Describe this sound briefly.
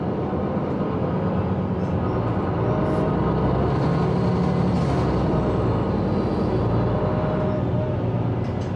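Cabin noise inside a MAN Lion's City G articulated city bus on the move.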